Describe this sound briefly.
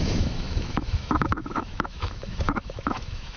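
Mountain bike descending rocky singletrack: a steady low rumble of wind buffeting the GoPro microphone and tyres rolling over rock and dirt.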